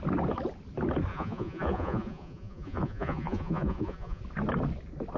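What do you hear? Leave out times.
Small waves lapping and slapping against the hull of a drifting 2020 Sea-Doo Fish Pro jet ski, in uneven splashes.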